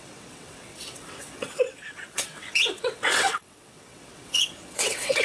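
Pet parakeet and cockatiel making short soft chirps and squeaks, with a few small clicks and two brief hissy bursts, the louder about three seconds in and another near the end.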